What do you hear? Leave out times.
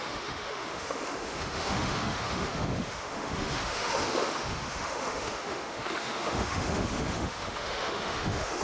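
Wind gusting on the microphone in low rumbles, over choppy harbour water sloshing and lapping against the boat hulls and quay wall in uneven surges.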